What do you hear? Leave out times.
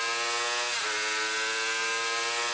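Suzuki GSX-R 750 K8's inline-four engine running at high revs, heard onboard with wind rushing over the microphone.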